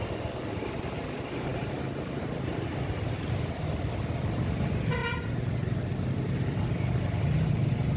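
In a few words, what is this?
motorcycle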